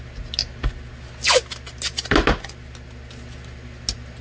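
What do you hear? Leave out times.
Blue painter's tape being torn and pressed down by hand around a weapon light.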